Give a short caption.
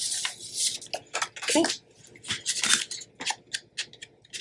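Card stock and patterned paper being handled and slid over a cutting mat, in a few loud rustling, scraping bursts with quiet gaps between.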